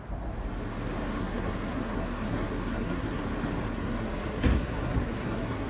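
Inside a moving New York City R160 subway car: steady running noise with a held hum, and one loud thump about four and a half seconds in.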